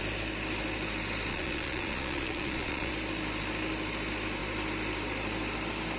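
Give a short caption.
JCB 3DX backhoe loader's diesel engine running steadily while the rear digging arm works.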